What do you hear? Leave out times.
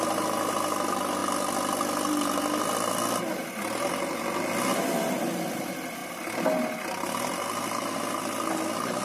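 JCB 3DX backhoe loader's diesel engine running as the machine works in mud.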